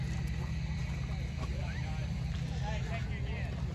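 Indistinct background voices of people talking in the pits, over a steady low rumble.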